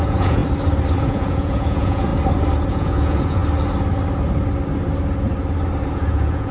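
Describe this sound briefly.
Log truck's diesel engine running at low speed, heard from inside the cab: a steady low rumble with an even pulse.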